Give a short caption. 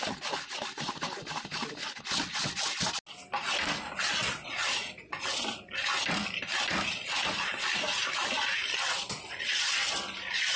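Metal whisk beating a wet milk-powder batter in an iron kadai: fast, repeated clinks and scrapes against the pan with a wet slapping of the batter.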